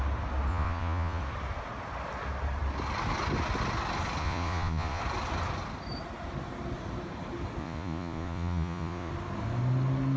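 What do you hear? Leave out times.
A city bus engine running as the bus pulls around the interchange.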